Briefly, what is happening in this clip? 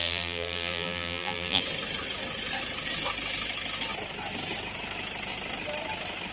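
Toyota Hilux D-4D pickup's diesel engine idling faintly and steadily.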